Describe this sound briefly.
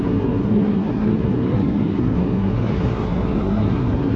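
Trophy truck's engine running at steady high revs at speed over a dirt road, over a rush of wind and tyre noise.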